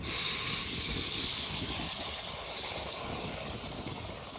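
Electric ducted fans of an RC hovercraft running: a high, steady whine over an airy rush. The whine rises briefly in pitch about three seconds in, then settles, and the sound fades slightly as the craft drives off.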